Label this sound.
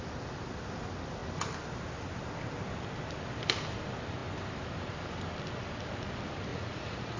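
wire connection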